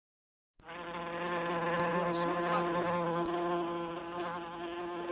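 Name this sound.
insect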